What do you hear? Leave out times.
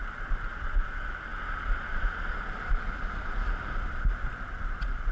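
Size-4000 spinning reel's drag slipping in a continuous high buzz as a hooked jack strips braided line off against a drag set tight.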